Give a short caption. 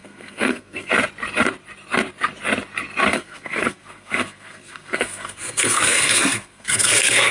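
A spoon scraping and scooping into thick, icy freezer frost.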